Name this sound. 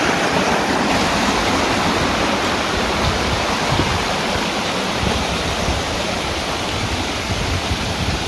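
stream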